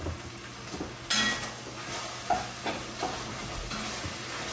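Ground beef sizzling as it browns in a frying pan while being stirred. A sharp clank of the utensil against the pan comes about a second in, followed by a few lighter knocks.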